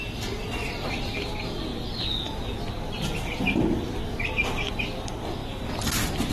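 Kittens scuffling and pawing in and beside a plastic basin of cat litter: a few soft knocks and thumps, the strongest about halfway and near the end. Short, faint high chirps sound in the background.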